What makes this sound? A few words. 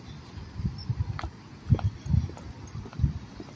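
footsteps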